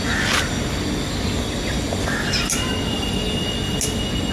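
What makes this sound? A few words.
scissors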